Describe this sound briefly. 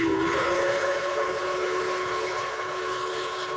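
Steam locomotive's chime whistle blown in two long blasts.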